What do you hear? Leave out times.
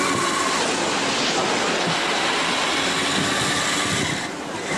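Wind buffeting the microphone and water rushing past the hull of a Lavranos Charger sailing yacht running downwind in swells.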